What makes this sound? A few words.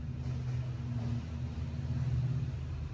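machine hum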